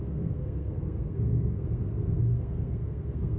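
Steady low rumble of a car cruising at highway speed: road and engine noise heard from inside the cabin.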